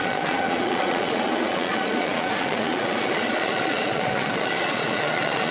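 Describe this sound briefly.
KRL Commuter Line electric multiple unit passing close by: a steady loud rush and clatter of steel wheels on the rails, with a steady high whine running through it.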